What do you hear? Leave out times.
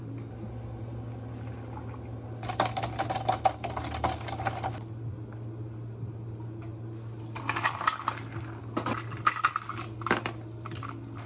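Drink-making at a cafe counter: scattered clinks and knocks of plastic cups and ice over a steady low hum of equipment.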